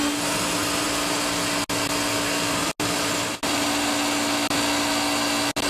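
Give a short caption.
Steam locomotive hissing steam in a loud, steady rush, with a steady tone sounding through most of it and a few brief gaps.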